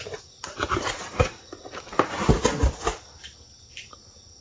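A corrugated cardboard box being opened by hand: faint rustles, scrapes and light taps as the flaps are folded back, busiest in the middle, then only a few small ticks.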